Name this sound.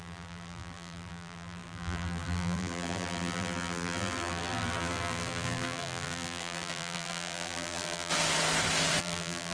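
winch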